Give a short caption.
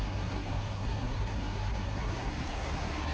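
Steady low rumble under a rushing noise.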